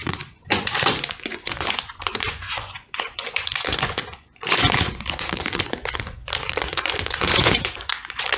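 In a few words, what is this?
plastic bag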